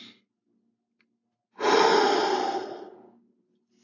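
A person breathing deeply and deliberately into a microphone. The tail of an inhale through the nose fades in the first half second. About two seconds in comes a long exhale through the mouth, sigh-like, that fades out over about a second and a half.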